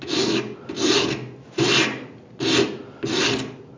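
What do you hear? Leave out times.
Hand rasp cutting across a piece of wood clamped in a vise, roughing down the surface.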